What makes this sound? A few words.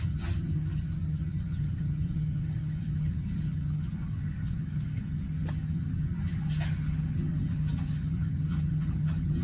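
insects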